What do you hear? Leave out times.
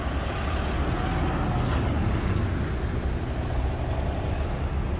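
Street traffic: motor vehicles passing at close range.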